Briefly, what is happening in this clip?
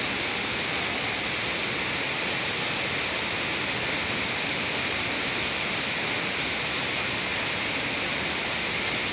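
A large waterfall rushing steadily: an even, unbroken noise of falling water.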